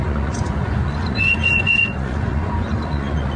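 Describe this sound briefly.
Steady low hum of the boat's idling engine.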